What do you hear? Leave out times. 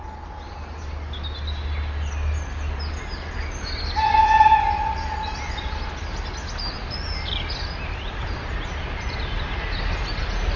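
Steam locomotive approaching: a low rumble that grows steadily louder.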